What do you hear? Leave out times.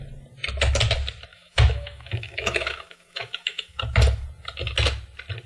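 Computer keyboard typing: quiet, irregular keystrokes with short pauses between runs of keys.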